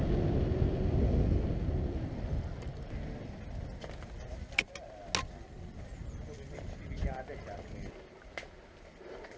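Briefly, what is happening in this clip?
Wind buffeting the microphone of a camera on a moving mountain bike, over tyre rumble on dirt trail and stone paths, rising and falling in surges, with occasional sharp rattles and clicks from the bike.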